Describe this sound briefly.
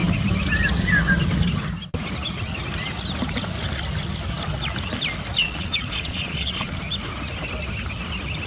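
Natural outdoor ambience: many short bird chirps and calls over a steady high insect drone and a low rumble.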